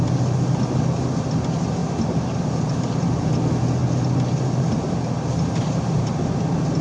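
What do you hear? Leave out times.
Steady car cabin noise while driving: engine and tyre-on-road drone with a low steady hum, heard from inside the car.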